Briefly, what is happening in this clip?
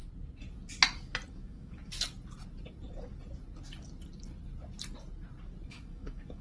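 A person chewing food close to the microphone, with irregular wet mouth clicks and smacks throughout.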